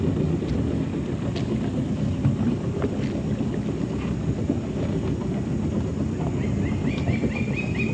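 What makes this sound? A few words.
bird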